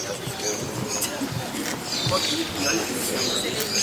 R. Maestro Artur Salguinha, Ançã, Portugal - 25 de Abril commemorations in Ançã
Comemorations of the Carnation Revolution/25 de abril in the town of Ançã, Cantanhede.
A group of children, locals, and town officials sing "Grandola Vila Morena" by Jose Afonso - one of the songs broadcasted as a military signal for the revolution.